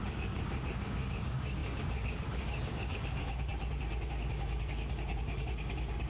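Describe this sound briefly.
Lifted square-body pickup truck's engine running at low speed as the truck rolls slowly by: a steady low rumble, with no revving.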